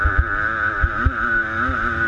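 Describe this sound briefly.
Motocross bike engine revving hard under race throttle as heard from the rider's helmet.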